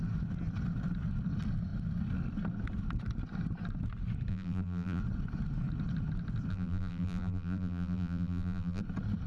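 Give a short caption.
Mountain bike riding along a dirt trail, heard from a camera mounted low on the bike by the front tyre: a loud low rumble of wind on the microphone and tyre on dirt, with many small clicks and rattles from the bike.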